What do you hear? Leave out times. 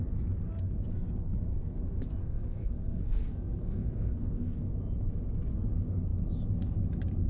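Steady low road and engine rumble inside a moving car's cabin on a highway, with a few faint clicks.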